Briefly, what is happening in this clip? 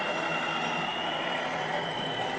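Radio-controlled scale semi-truck pulling a tanker trailer, driving slowly toward and past close by: a steady whirring with a thin whine from its drive.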